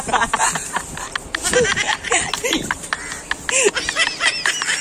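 Young men laughing and giggling in short bursts, with a few clicks and rustles.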